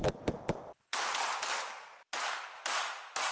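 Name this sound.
pistol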